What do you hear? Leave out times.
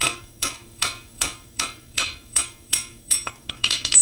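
Hammer striking a brass drift to drive the bell crank pivot shaft up out of a Willys MB front axle casting.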